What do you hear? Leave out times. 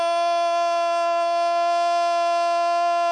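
A football commentator's drawn-out "gol" shout celebrating a goal, held on one high note.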